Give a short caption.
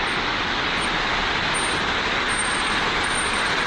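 Stream water rushing over rocks, a steady even noise that grows slowly louder as the trail draws nearer to it.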